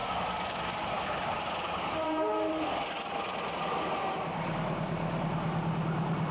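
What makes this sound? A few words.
train horn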